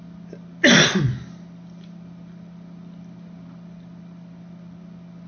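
A man coughs once, loudly and abruptly, about half a second in, the sound falling in pitch as it dies away over half a second. He has a really bad cold.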